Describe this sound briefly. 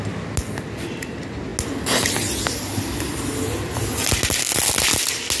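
A small firecracker fizzes as its fuse burns down.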